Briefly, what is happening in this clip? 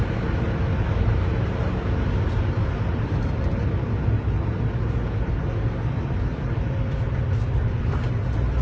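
Car driving.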